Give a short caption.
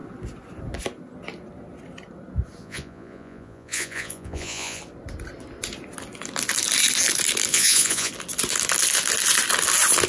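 Trading cards handled with scattered light taps.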